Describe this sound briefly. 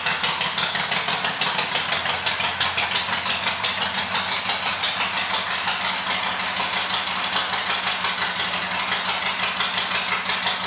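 Harley-Davidson Sportster 1200 Custom's air-cooled V-twin.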